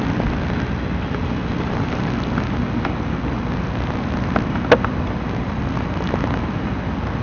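Wind buffeting the camcorder's microphone, a steady rough low rumble, with one sharp click about four and a half seconds in.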